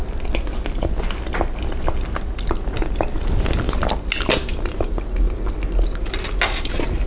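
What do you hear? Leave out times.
A person eating close to the microphone: chewing and biting into fettuccine and a honey-glazed chicken drumstick, with wet mouth sounds and many short clicks.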